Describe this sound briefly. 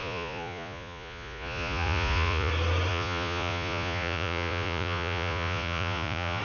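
LiuGong wheel loader's diesel engine running loud and steady.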